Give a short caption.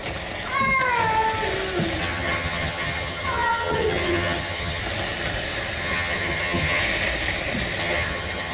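Chicken and potato pieces sizzling in a thick, reducing sauce in a stainless steel pan, stirred and scraped with a spatula, with a steady hiss and occasional clicks.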